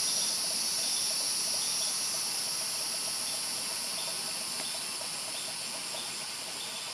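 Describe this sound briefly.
Steady chorus of insects.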